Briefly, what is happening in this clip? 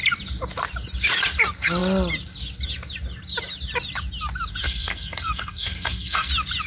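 A hen and young chickens clucking and cheeping while they peck grain from a metal pan.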